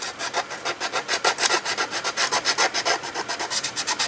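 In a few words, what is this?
sandpaper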